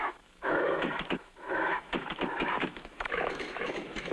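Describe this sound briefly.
Dog-like growling and barking from a creature in irregular bursts, with pitch that bends up and down and a couple of quieter pauses.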